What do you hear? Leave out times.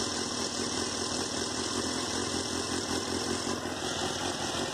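Honda CBR600 F2's inline-four engine idling steadily while its four carburettors are being synchronised.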